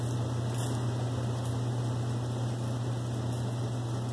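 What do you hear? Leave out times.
A steady low hum runs throughout.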